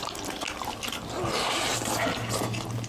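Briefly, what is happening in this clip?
Eating sounds: biting and chewing griddle-fried lamb skewers, with noodles slurped from a bowl and many small clicks.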